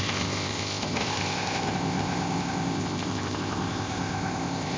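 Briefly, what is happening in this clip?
Big custom cruiser motorcycles' V-twin engines running as they are ridden, one bike after another.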